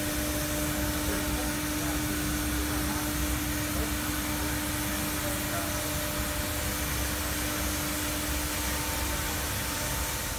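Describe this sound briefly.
CNC router and its vacuum system running steadily while machining plastic sheet: a constant hum with one steady mid-pitched tone over a broad hiss.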